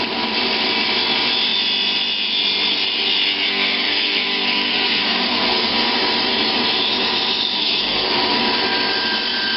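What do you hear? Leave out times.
Wood lathe running steadily with a motor hum and whine as a hand-held turning tool cuts a spinning mahogany plug blank down to its final diameter. Several stretches of hissier cutting noise come and go as the tool is worked along the wood.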